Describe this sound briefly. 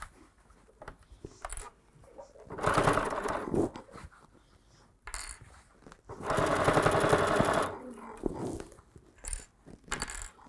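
Electric sewing machine stitching a top-stitch seam through quilted, fleece-backed fabric in a series of stop-start runs.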